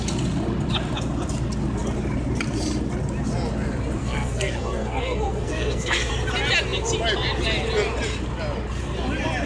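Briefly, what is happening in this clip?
Indistinct talk of several people at once, over the steady low hum of idling emergency-vehicle engines.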